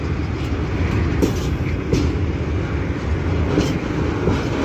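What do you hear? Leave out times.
Freight train of old four-axle Zaes-z tank wagons rolling past close by.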